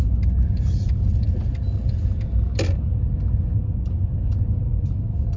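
Steady low rumble of a car driving on a city street, with one short sharp knock about two and a half seconds in.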